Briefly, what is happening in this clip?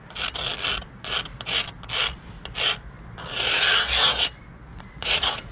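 Marker tip scraping across a rusty metal plate in a run of short quick strokes.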